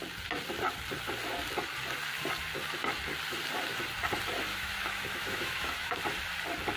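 Onions, whole spices and ginger-garlic paste sizzling in hot oil in a nonstick wok, stirred with a spatula that scrapes and knocks against the pan many times, over a steady frying hiss.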